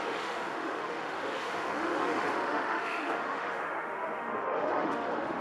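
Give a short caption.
Jet engine noise from a formation of five AIDC F-CK-1 Ching-kuo (IDF) fighters passing overhead.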